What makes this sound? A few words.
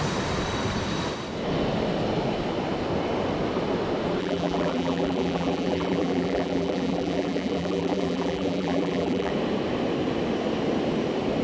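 rapids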